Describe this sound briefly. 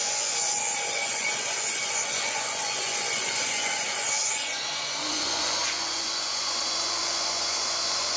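Benchtop table saw ripping a long strip of pressure-treated wood, the blade cutting without a break.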